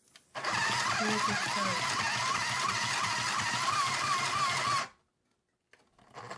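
Easy Home mini sewing machine's small electric motor running for about four seconds as the needle stitches through paper, a wavering whine over a fast needle clatter, cutting off suddenly. A short scratchy burst follows near the end.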